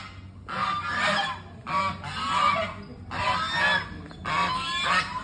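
White domestic geese honking over and over, loud calls following each other about once a second.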